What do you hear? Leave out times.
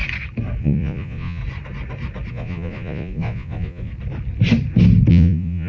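Pencil eraser rubbing back and forth on drawing paper in short scratchy strokes, rubbing out pencil lines.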